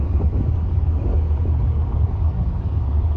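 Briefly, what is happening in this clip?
BMW E90 M3's 4.0-litre V8 cruising at a steady highway speed, heard from inside the cabin as an even low drone mixed with tyre and road noise.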